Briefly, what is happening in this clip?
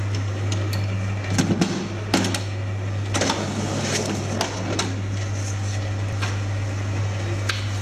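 Hand-operated A3 booklet binding machine being worked: irregular clicks, clunks and knocks of the mechanism and the paper, in clusters, over a steady low hum.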